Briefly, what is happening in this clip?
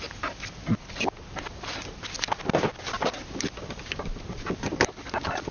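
Irregular small clicks and scrapes of a fine screwdriver or pick and fingers working on the plastic odometer gear mechanism of a BMW E28 instrument cluster, prying at a gear sleeve that is stuck on its shaft.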